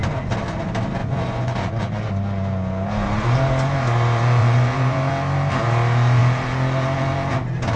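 Peugeot 208 Rally4's turbocharged three-cylinder engine driven hard, heard inside the cabin, its pitch climbing and dropping in steps through gear changes on the sequential gearbox, with a downshift from fourth to third. A quick run of sharp cracks comes near the end.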